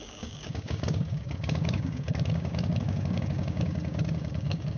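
An engine running with a rapid, rough pulse, starting under half a second in and then holding steady.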